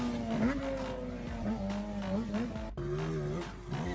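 Sportbike engine revving hard as the rear tyre spins in a burnout, with tyre squeal. The engine pitch sinks, jumps up about half a second in, then steps up and down with blips of the throttle. About three seconds in, it breaks off sharply into a different engine sound.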